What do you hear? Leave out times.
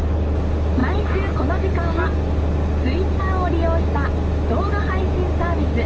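Radio talk playing in a heavy truck's cab over the truck engine's steady low drone.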